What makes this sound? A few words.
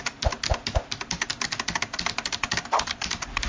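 clicking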